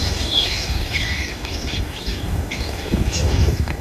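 Gulls calling in clusters of short, high, squealing cries over a feeding flock of gulls and pigeons.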